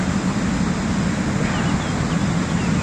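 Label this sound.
swimming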